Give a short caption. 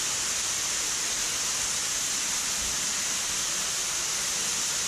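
Floodwater pouring down a cave shaft as a waterfall, a loud steady rush.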